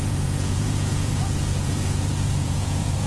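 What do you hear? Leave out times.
Steady cockpit drone of an EV97 Eurostar microlight's Rotax 912 engine and propeller in level cruise, with airflow noise over the canopy.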